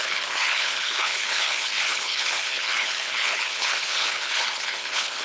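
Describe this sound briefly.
Pasta sizzling in a stainless frying pan over a campfire as it is stirred with a spoon.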